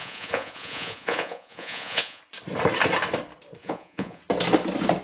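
Fries being tipped into an air fryer basket, rattling and rustling against it in four or so irregular bursts.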